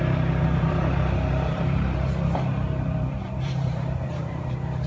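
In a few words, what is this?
engine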